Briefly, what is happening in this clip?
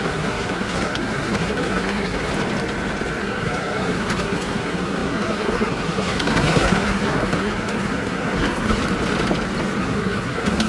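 Toyota Land Cruiser 60 Series driving slowly over a bumpy, rocky dirt track, heard from inside the cab: a steady engine and drivetrain hum, broken by frequent knocks and rattles as the vehicle jolts over the bumps.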